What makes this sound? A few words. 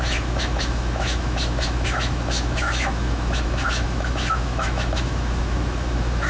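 pen writing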